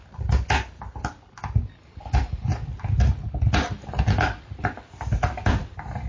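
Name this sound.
animal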